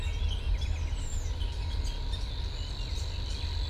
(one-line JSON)
{"title": "Moorlinse, Berlin-Buch, Deutschland - birds, trains and airplanes", "date": "2019-05-09 20:55:00", "description": "an amazing variety of birds at Moorlinse, a few Cranes (german: Kraniche) can be heard in the beginning. Starlings chatting and shitting above me... after a few minutes, a freight train is passing by, causing a heavy impact on the soundscape. Low frequency energy becomes physically perceptible\n(Sony PCM D50, DPA4060)", "latitude": "52.63", "longitude": "13.49", "altitude": "55", "timezone": "Europe/Berlin"}